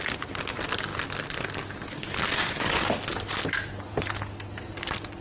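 Plastic piping bag crinkling and rustling as it is handled, with scattered small clicks and a louder rustle about two seconds in.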